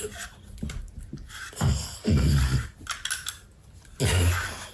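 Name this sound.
dog breathing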